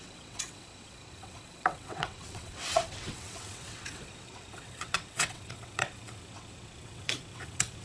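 Scattered small clicks and taps, with a brief scrape about two and a half seconds in, as a bass guitar's metal dome control knob is handled and pried off its shaft on the pickguard.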